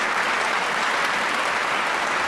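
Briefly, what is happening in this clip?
Live concert-hall audience applauding, a steady unbroken sound of many hands clapping.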